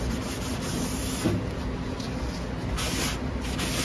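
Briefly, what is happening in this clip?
Cloth and paper towel rubbing and wiping wood stain over a wooden chest top: soft, repeated wiping strokes over a steady low hum.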